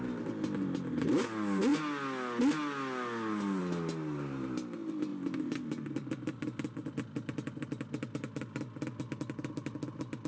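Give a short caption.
Yamaha Banshee 350's twin-cylinder two-stroke engine, breathing through Toomey T5 expansion pipes and silencers, idling.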